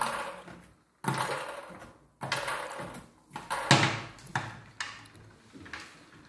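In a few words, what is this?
lottery balls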